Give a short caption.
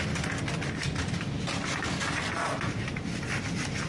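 Shiba Inu puppy's claws clicking and pattering on a wooden floor as it moves about, over a steady low hum.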